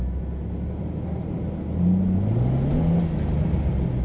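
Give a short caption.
Jeep Wrangler engine running while driving slowly off-road.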